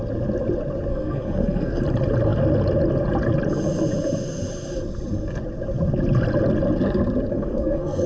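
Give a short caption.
Underwater sound of a scuba diver breathing through a regulator.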